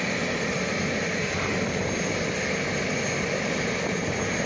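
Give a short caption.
Firefighting helicopter running on the ground.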